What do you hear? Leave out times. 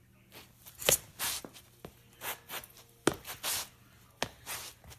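Sneaker sole stomping and scuffing on a bare concrete floor.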